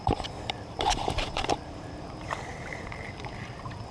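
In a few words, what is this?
fishing reel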